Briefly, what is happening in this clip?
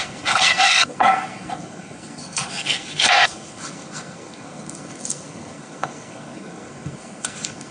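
Chef's knife cutting vegetables on a cutting board: a few slow slicing strokes through an onion.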